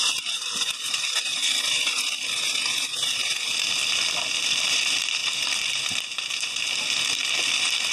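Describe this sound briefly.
Chicken thigh pieces and vegetables sizzling and crackling in oil in a frying pan.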